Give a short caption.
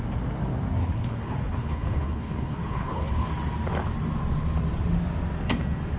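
Motorcycle engine idling with a steady low rumble, with scattered clicks and knocks as the rear delivery top box is opened and handled.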